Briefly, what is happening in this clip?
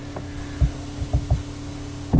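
A steady low electrical hum with a few soft, low thumps.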